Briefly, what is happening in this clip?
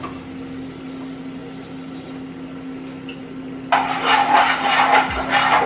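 Kitchen stove work.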